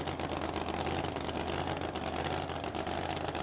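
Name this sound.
race car engine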